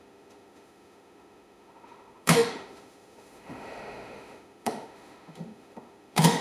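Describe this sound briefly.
Hand work with metal pliers on a rubber boot of a steering shaft.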